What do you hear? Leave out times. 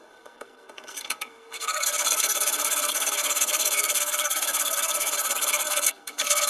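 Hand file scraping steadily across a small metal crankshaft piece held in a vise.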